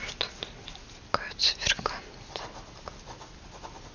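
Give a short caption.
Soft, close-up rustles and small taps of a cloth tape measure being handled next to the microphone, with quiet whispering.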